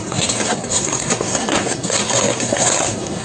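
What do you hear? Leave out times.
Brown kraft-paper envelope being handled and torn open along its sealed flap.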